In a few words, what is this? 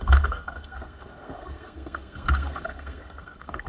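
boat hull water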